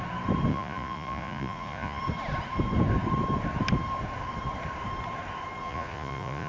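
Fire engine siren sounding as the Pierce Enforcer pumper drives away, with a steady high tone and a low wail that winds up in pitch near the end.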